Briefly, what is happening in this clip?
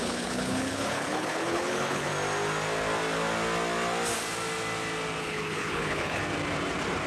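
Twin-turbo Ford 5.0 Coyote V8 making a wide-open-throttle pull on a chassis dyno.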